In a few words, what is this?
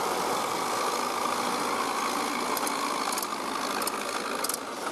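tractor engine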